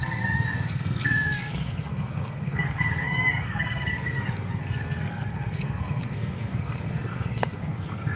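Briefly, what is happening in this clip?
Domestic fowl calling.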